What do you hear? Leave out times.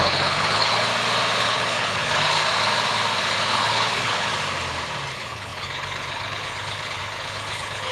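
Detroit Diesel Silver 6V-92 two-stroke V6 diesel in a 1978 Ford L8000 dump truck running, its pitch rising and falling several times as it is revved or pulls through the gears.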